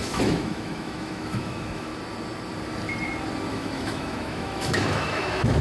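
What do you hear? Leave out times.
Amada RG-80 CNC hydraulic press brake running under power.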